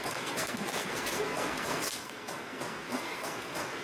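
Paper being handled and cut out by hand: a steady run of light rustles and small clicks.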